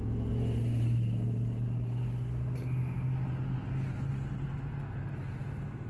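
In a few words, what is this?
car engine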